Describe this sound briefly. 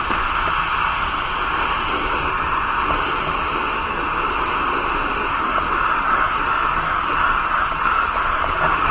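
Skate wheels rolling steadily over pavement, with wind rushing over a camera held close to the ground and a few faint clicks.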